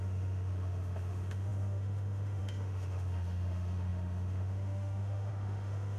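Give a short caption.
Cat D7R Series 2 bulldozer's C9 diesel engine running with a steady deep drone.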